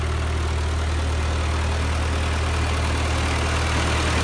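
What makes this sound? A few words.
tractor engine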